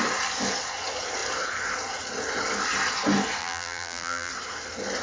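Pineapple pickle simmering in a nonstick pot as it is stirred with a spatula: a faint, steady sizzling hiss, with one soft knock a little after three seconds in.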